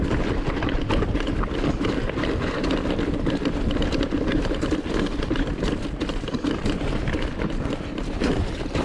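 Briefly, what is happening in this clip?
Mountain bike riding down a rough, rocky and muddy trail: a constant clatter and rattle of the bike over loose stones, with tyre rumble and wind noise on the camera microphone.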